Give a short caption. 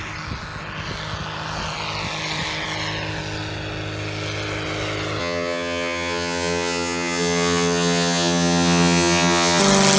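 Sabre Wing light airplane with a Corvair six-cylinder conversion engine flying past.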